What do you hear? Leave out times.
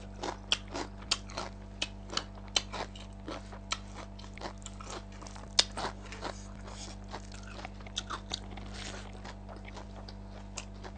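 Close-up eating sounds.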